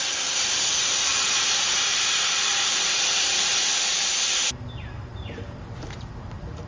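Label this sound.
axe chopping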